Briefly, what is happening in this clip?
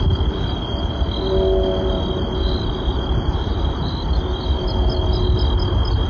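Crickets singing at night: one steady, unbroken high trill.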